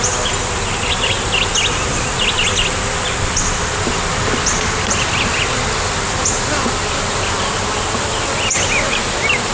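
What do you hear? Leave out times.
Honeybees buzzing around an opened nuc hive: a steady hum of the colony and flying bees.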